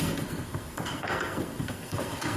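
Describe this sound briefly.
Irregular knocks and clicks as a wood shaper's spindle assembly is handled and clamped up tight so it can't turn.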